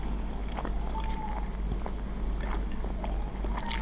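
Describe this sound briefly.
Close-miked chewing and slurping of saucy instant noodles, with wet mouth clicks and the occasional click and scrape of a metal fork on a ceramic plate.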